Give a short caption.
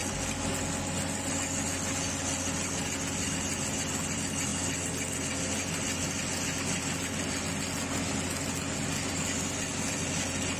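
Mobile rail flash butt welding plant running steadily through a weld cycle as the rail ends are flashed: a loud, unbroken machine drone with a low hum.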